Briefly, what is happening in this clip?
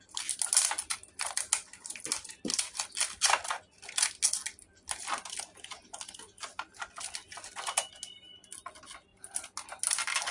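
Irregular crinkling and rustling of thin plastic wrap and tape, with small clicks of hard plastic, as a plastic biting-dog toy is handled.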